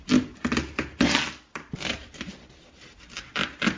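Kitchen knife sawing through a whole watermelon's rind, a run of rasping back-and-forth strokes with a longer stroke about a second in.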